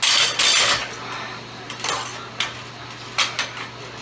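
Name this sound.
barbell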